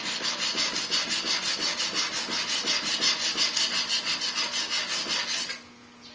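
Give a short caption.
A steel woodworking chisel clamped in a sharpening jig is scrubbed rapidly back and forth on an extra-coarse DMT diamond plate.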